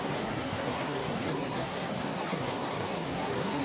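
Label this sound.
river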